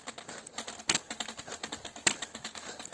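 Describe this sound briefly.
Footsteps on an asphalt road, a string of irregular sharp clicks, with low gusts of wind buffeting the microphone.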